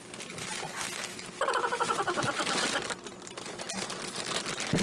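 Plastic bubble wrap crinkling and rustling as it is pulled and crumpled off a package by hand, with a louder burst of crackling about one and a half seconds in.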